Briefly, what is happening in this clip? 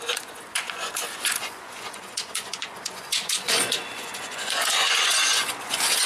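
Manual tyre-changer stand's bead breaker being levered against a motorcycle front tyre to break the bead: metal clinks and knocks from the bar and stand.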